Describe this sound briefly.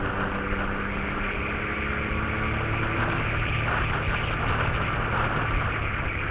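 Motorcycle engine running steadily under load while climbing, heard under strong wind noise on the microphone.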